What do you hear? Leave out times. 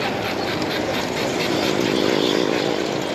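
Large-scale model train running past close by on brass track: the wheels click rapidly and evenly over the rails.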